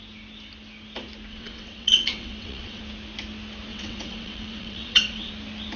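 A small caged parrot gives two short, high chirps about three seconds apart, with faint ticks from the wire cage as a cat paws at it, over a steady low hum.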